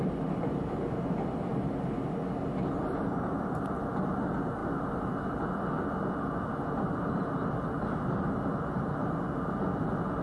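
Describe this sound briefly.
R32 subway car running steadily over the Williamsburg Bridge tracks, a continuous rumble of wheels on rail heard through the open front railfan window.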